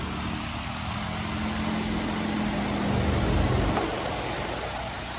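Scooter running over a rough, broken road, with wind and road noise. A low engine hum swells to its loudest about three and a half seconds in, then eases.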